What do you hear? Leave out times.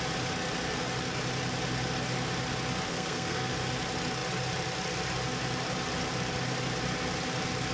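Fire engine's diesel engine running steadily, a constant loud drone with a low hum and a thin higher whine that don't change.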